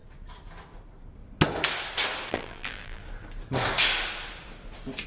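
Webley & Scott Mark 1 spring-piston air pistol fired once, a sharp crack about one and a half seconds in with a short echoing tail, followed by a few duller knocks and clatter from the pistol being handled.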